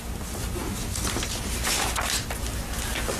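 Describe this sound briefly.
Scattered soft knocks and rustles of movement in a quiet room over a steady low hum.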